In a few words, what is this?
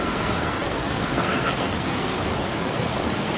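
chirping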